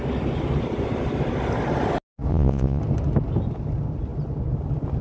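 Steady engine and road rumble with wind noise inside a moving vehicle, with a few faint rattles. The sound drops out to silence for a split second about two seconds in.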